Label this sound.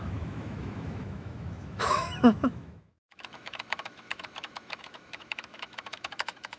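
computer mouse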